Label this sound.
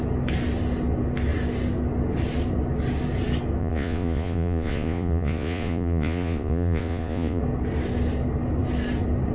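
hair brushing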